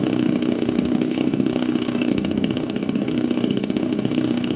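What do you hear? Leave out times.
Engine of a 37% scale Ultimate biplane model, turning its propeller while the plane is held on the ground.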